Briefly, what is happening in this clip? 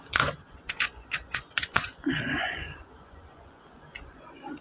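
Cooked mud crab shell being cracked and pulled apart by hand.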